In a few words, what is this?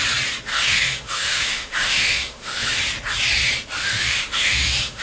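lint roller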